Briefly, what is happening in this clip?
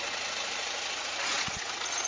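Car engine idling while the tyre rolls over plastic toys.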